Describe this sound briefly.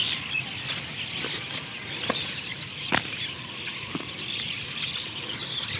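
Rustling of grass and footsteps as someone moves through tall grass, with a few sharp clicks.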